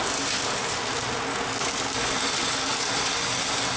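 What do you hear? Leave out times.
Egg pancake frying in oil in a ceramic-coated frying pan.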